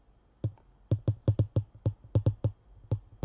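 Stylus tip clicking against a tablet's glass screen while a word is handwritten: a quick, irregular run of small clicks, about five a second, starting about half a second in.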